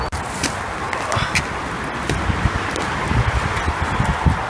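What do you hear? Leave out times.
Small hand digging spade being driven into woodland soil, leaf litter and roots: a few sharp chopping strikes.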